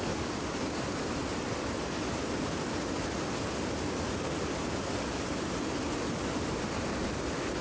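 Fast mountain river rushing over boulders in white-water rapids, a steady, even rush of water. A brief low thump sounds just after the start.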